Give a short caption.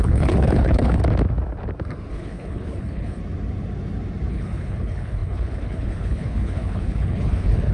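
Wind and road noise rushing in through the open window of a 1981 Toyota Carina on the move.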